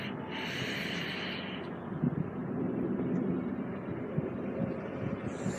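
A man drawing in smoke: a hissing inhale lasting about a second, then a fainter, steady breathy noise as the smoke is held and let out.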